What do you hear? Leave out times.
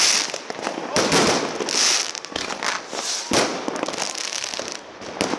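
Fireworks going off: a dense run of bangs and crackles, with several louder bangs spread through.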